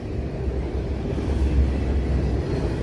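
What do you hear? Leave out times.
Freight train of autorack cars rolling past, its steel wheels on the rails making a steady rumble.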